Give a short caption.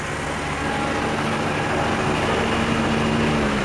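Scag Cheetah zero-turn commercial mower's engine running steadily while mowing.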